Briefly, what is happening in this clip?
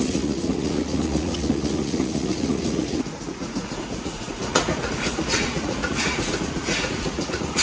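Steady mechanical rumble of milking parlour machinery.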